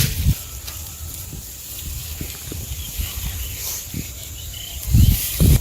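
Hands splashing in shallow muddy ditch water: a short splash at the start, then quiet outdoor ambience with a few faint high chirps, then more splashing with low thumps about five seconds in.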